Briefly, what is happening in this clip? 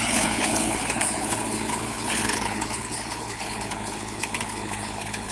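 Mahindra Arjun Novo 605 DI tractor's diesel engine running steadily under load as it pulls a plough through the soil.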